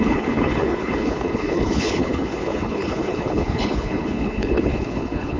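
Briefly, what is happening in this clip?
An ICE high-speed train rolling slowly over the station tracks, with a steady rumble of wheels on rail. Thin high wheel squeals come and go throughout.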